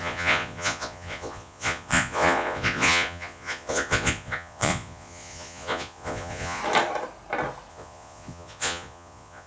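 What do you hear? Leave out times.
K'nex plastic pieces being handled and clicked together on a wooden tabletop: irregular light clicks and rattles, with a few louder sharp clicks.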